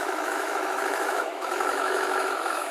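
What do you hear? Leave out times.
Diesel engine of a JCB 3DX backhoe loader running under load while the front loader bucket pushes and scoops soil.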